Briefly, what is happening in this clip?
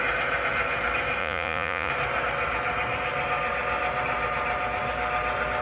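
HO scale model freight train running slowly, a steady mechanical hum from the locomotive with the boxcars' wheels rolling on the rails.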